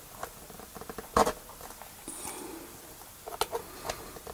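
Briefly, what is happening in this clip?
Test-lead banana plugs being pushed into a multimeter's input jacks: a run of small plastic handling clicks and rustle.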